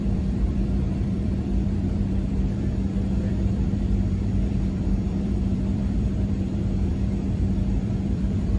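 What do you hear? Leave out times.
Airliner cabin noise in flight: a constant low rumble of engines and rushing air with a steady hum.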